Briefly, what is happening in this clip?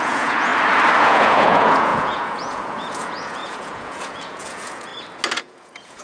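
A vehicle passing on the road.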